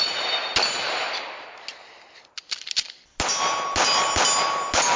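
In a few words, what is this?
pistol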